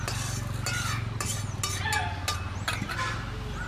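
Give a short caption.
Metal spatula scraping and clicking against an aluminium kadai and a steel bowl as dry-roasted urad dal is tipped out, with many irregular sharp clicks and the rattle of the lentils. A low steady hum runs underneath, and birds chirp now and then.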